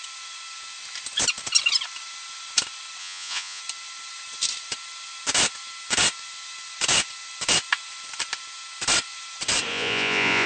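Irregular sharp knocks and clicks from handling wood parts and tools on a workbench, over a steady faint hum. About nine and a half seconds in, the sound changes abruptly to a louder, noisier sound with a falling whine.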